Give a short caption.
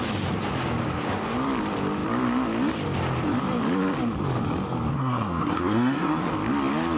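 Racing ATV (quad) engine revving up and backing off over and over as it is ridden around a motocross track.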